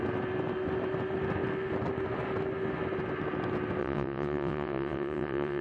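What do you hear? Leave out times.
Dual brushless hub motors of an electric scooter whining while riding.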